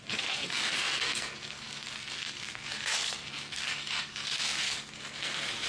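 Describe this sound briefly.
Tissue paper rustling and crinkling in irregular bursts as a handbag is unwrapped and the paper is pulled out of its box.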